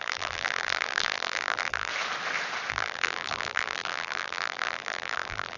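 Audience applauding, a dense patter of many hands clapping that starts suddenly and eases off near the end.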